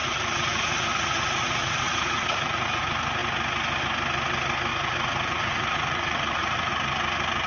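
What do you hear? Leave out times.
A water jet from a wide pump hose gushes and splashes over a tractor and its rotavator, over the steady running of an idling engine.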